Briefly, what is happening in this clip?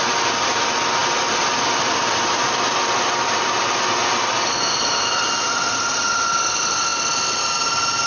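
Laguna CNC wood lathe turning a baseball bat: the cutting spindle gives a steady high whine as it cuts the spinning wooden blank, over the continuous rush of the dust collector and the lathe.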